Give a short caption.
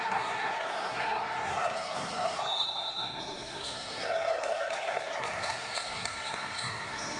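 Basketballs bouncing on a hardwood gym floor during play, with sneakers squeaking and indistinct players' and spectators' voices, all echoing in a large gym.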